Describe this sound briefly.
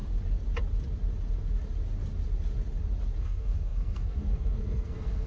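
Car driving slowly, heard from inside the cabin: a steady low rumble of engine and tyres on the road, with a few short knocks and rattles along the way.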